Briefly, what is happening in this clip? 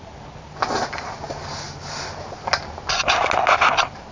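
Handling noises on the ice.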